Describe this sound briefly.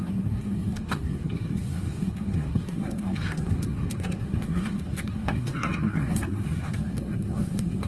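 Cabin noise of a Boeing 737-800 taxiing, heard from inside: its CFM56-7B engines running at idle as a steady low rumble with a steady hum. Scattered light clicks and rattles run through it.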